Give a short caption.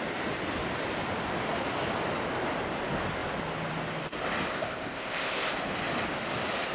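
Rough sea with waves breaking and wind buffeting the microphone: a steady loud wash of noise.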